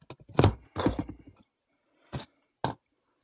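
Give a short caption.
PVC pipe sections and fittings knocking and clacking against each other and the work surface as a 3/4-inch pipe frame is handled and pressed together. The thunks come in irregular clusters.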